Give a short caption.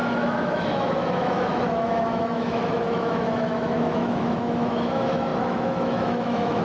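EF64 1000-series DC electric locomotive moving slowly away, a steady machine hum with several whining tones that drift slightly lower and fade as it goes, echoing in the station hall.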